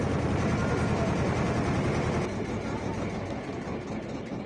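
Fishing boat's engine running with a steady low drone, fading away over the second half.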